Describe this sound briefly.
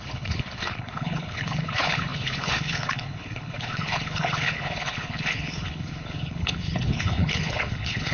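Bare feet and hands working in wet mud and shallow water: scattered squelches, small splashes and clicks.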